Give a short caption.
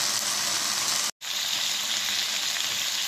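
Chicken pieces, and after a cut chicken with cubes of green papaya, sizzling steadily in hot oil as they are sautéed in a pan.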